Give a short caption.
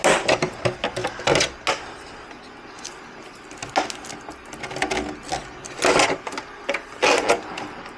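Irregular clicks, knocks and rustling from handling a 1/10-scale RC rock crawler over its cardboard box, as the plastic body and chassis are turned over and the body is taken off.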